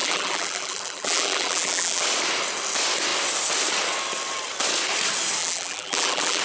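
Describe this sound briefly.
Fireworks display.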